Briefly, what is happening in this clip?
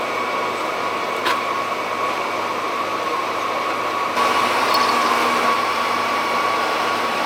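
A large car ferry's engines and ventilation fans running as it comes alongside the quay: a steady machinery hum and hiss with a few held whining tones, growing a little louder as the ship draws closer.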